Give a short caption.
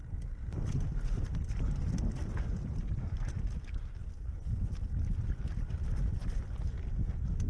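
Wind buffeting the microphone of a helmet-mounted camera as a mountain bike rolls along a rough, stony trail, with rattles and knocks from the bike and its tyres over the stones.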